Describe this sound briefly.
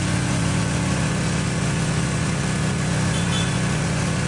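Royal Enfield Meteor 350's 349cc single-cylinder four-stroke engine idling steadily, heard at the stock chrome exhaust silencer.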